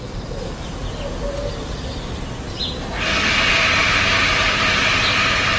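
Steady outdoor background rumble that turns into a louder, even hiss about three seconds in, with a few faint, high small-bird chirps before it.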